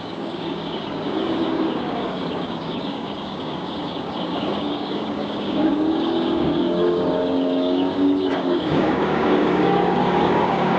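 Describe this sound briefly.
A car engine running and growing louder.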